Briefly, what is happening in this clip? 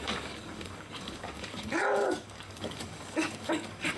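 Young puppies yapping at play: short, high-pitched yips and small barks, a few at a time.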